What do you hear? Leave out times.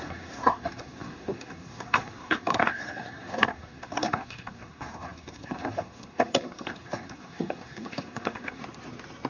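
Scattered small clicks, taps and light rattles of a Wurlitzer 200 electric piano's action as a hammer is worked back into its hammer butt.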